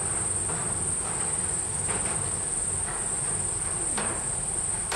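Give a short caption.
A steady high-pitched insect drone, with scattered soft clicks and thuds from a horse and a person walking on a sand arena floor.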